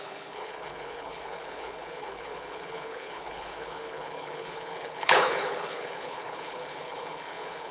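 A motor-driven LEGO striker knocking a large radiator twice, about six seconds apart, the second knock louder. Each knock leaves the radiator ringing with several steady tones that fade slowly. The ringing drops off suddenly near the end.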